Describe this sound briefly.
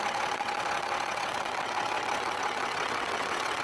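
International 4700 dump truck's diesel engine idling steadily.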